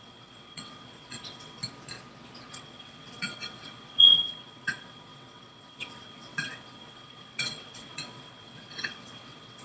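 Metal fork clinking and scraping against a dinner plate while cutting and picking up food, about a dozen separate clinks. The loudest, about four seconds in, rings briefly.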